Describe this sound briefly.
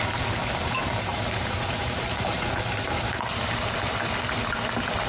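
Kitchen handling noises, with scattered clicks and knocks.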